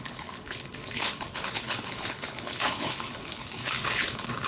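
Foil wrapper of a 2015 Panini Contenders Draft Picks football card pack crinkling and tearing as it is torn open by hand, in irregular crackles.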